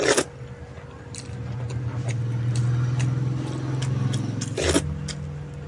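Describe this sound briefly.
Close-up eating by hand: small wet chewing and mouth smacks, with about four loud sharp clicks as fingers work rice and fish curry in a steel bowl.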